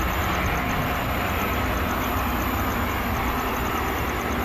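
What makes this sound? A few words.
freight train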